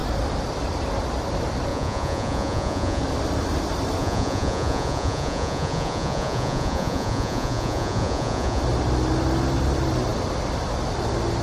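Steady outdoor background noise with a strong low rumble, with a faint low drone coming and going in the second half.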